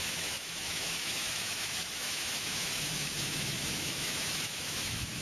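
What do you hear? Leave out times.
Heavy rain pouring down in a steady, dense hiss.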